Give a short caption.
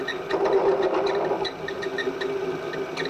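Milling machine spindle running steadily with a steady hum, an end mill cutting slowly down into the bore of a Clausing lathe apron, with faint irregular ticks.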